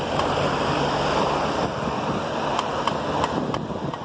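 Wind rushing over the microphone while riding, a steady noise, with a few light clicks in the second half.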